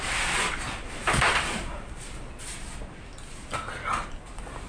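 Rustling and shuffling of a person getting up and moving away from a table, with one sharp knock about one and a half seconds in.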